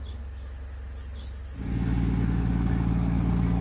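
Vehicle engine idling steadily; about two seconds in it cuts to a louder, fuller idling engine.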